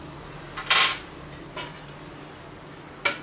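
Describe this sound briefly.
Claw hammer knocking and clinking against iron nails in a wooden plank as the nails are worked out.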